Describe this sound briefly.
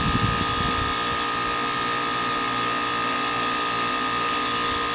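Goodman heat pump outdoor unit in defrost: the compressor hums steadily with several fixed tones.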